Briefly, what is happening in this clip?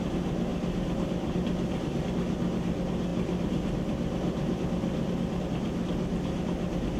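Whirlpool WTW7300DW top-load washer in its spin cycle: the basket spinning wet clothes at a steady speed, with an even motor whir and a steady low hum.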